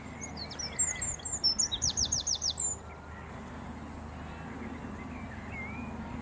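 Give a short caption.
Eurasian wren singing.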